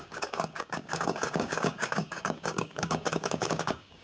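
Rapid, irregular plastic clicking, several clicks a second, as the Hello Kitty figure on a McDonald's Hello Kitty milkshake toy is pressed and its mechanism worked.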